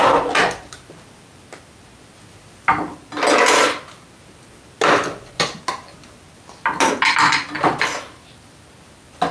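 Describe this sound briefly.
Plastic toy cups and small toys clattering and knocking against a wooden drawer as an African grey parrot rummages through them with its beak and tosses them out. The clatter comes in a dozen or so short, irregular bursts with pauses between.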